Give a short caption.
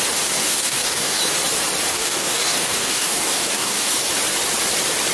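Waterfall's steady, even rush of falling water, with a few faint bird chirps above it.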